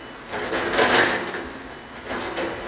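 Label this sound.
excavator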